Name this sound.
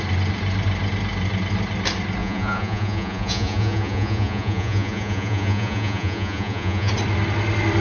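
tram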